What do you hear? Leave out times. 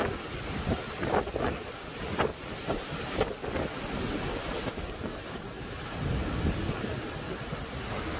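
Tropical cyclone wind and heavy rain, with gusts buffeting the phone's microphone in uneven sharp surges.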